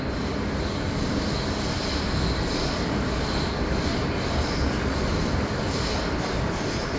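Running noise inside a Hong Kong MTR Metro-Cammell DC electric multiple unit at speed in the tunnel: a steady rumble of wheels and motors, with a high wheel squeal that wavers in strength throughout.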